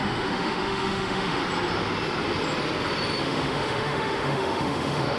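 Heavy B-double truck driving past on the open road: a steady diesel engine drone under constant road and tyre noise.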